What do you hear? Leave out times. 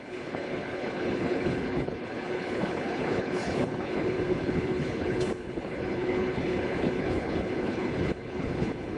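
Suburban passenger train running at speed, heard from the last carriage: a steady rumble of wheels on rails with a steady hum and a few sharper clicks from the track.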